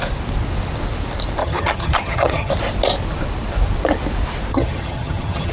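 A pocket knife's carbon-steel blade slicing a crusty bread loaf on a wooden board: irregular crunches of the crust with small knocks of the blade on the board, several close together in the first half and a few more later.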